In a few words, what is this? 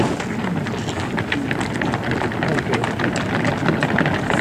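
footsteps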